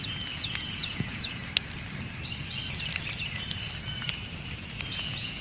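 Storm wind buffeting the microphone as a steady low rumble, with a background chorus of frogs giving short, high, rising peeps several times a second.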